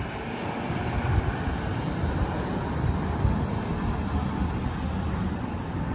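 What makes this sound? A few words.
fire engine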